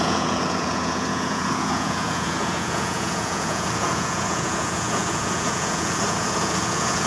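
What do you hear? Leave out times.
New Holland 8070 combine harvester running steadily under load, its engine and threshing machinery making a continuous dense drone.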